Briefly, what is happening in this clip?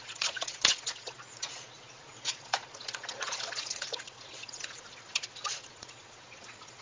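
Airedale terrier puppy pawing and splashing water in a plastic tub.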